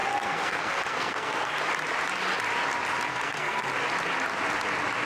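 Audience applauding steadily, a dense, even clapping that holds at one level.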